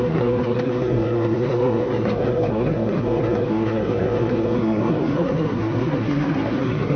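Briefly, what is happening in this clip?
1998 Honda VT1100 Shadow Ace Tourer's V-twin engine running at a steady cruise, its pitch drifting slightly up and down, under heavy wind rush on a chest-mounted camera microphone.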